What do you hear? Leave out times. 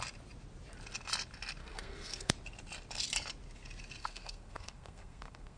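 Fingertips and nails tapping and scratching on a small round plastic case held close to the microphone.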